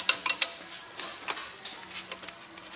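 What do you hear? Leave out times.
Small metal parts and hand tools clinking and knocking in a workshop: scattered clicks.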